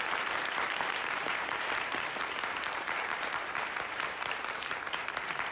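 Audience applauding steadily: a dense wash of many hands clapping.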